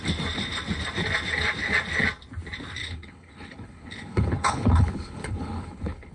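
Popcorn kernels rattling inside a glass mason jar as the jar is shaken and turned over. About four to five seconds in come a sharp knock and a few low thumps as the jar is handled.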